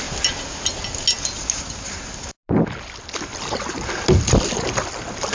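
Wind on the microphone over a kayak being paddled on open water, the paddle blades dipping and splashing. Two sharp knocks come close together about two thirds of the way through.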